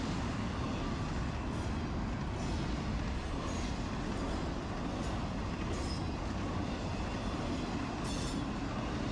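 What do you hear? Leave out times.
Loud, steady rumble of double-stack intermodal container cars rolling past on the rails, with a few short, sharp high sounds scattered through it.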